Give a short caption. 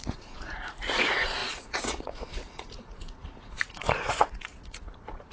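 Close-miked eating of a braised pig's trotter.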